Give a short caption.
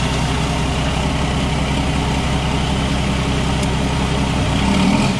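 Mack CH613 truck's diesel engine running at raised revs while the dump trailer's hydraulic hoist lifts the box.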